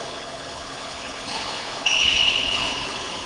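Steady background noise of an indoor badminton hall. About one and a half seconds in, a short, high, steady squeak holds for about a second.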